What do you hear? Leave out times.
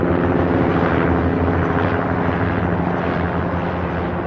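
Helicopter in flight.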